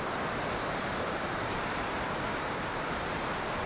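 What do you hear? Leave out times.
Rushing air and a steady high whine from a radio-controlled model glider in flight, picked up by its onboard camera, with wind buffeting the microphone.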